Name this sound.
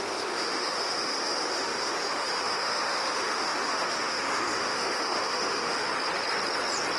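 insects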